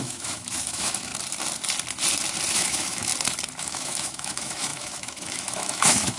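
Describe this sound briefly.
Plastic courier mailer bag crinkling as hands pull and tug it open.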